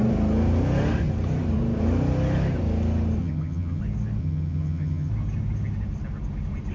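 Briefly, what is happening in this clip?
The big-block V8 of a 1970 Chevelle SS 454, heard from inside the car while driving.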